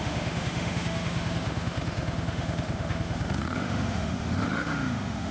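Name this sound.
motorcycle engine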